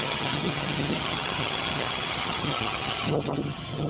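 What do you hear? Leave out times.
Subaru Impreza hatchback 1.5i-S's flat-four boxer engine idling with the hood open.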